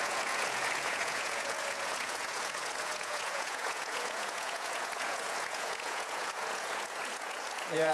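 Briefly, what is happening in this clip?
A large studio audience applauding.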